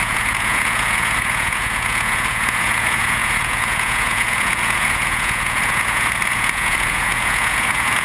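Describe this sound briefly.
Briggs & Stratton Animal single-cylinder four-stroke kart engine running hard and steadily as the racing kart laps, with a constant rush of wind noise over the onboard microphone.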